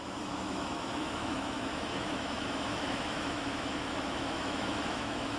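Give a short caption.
Steady cabin noise of a Boeing 757-300 airliner on final approach: an even rushing roar of airflow and engines with a low hum.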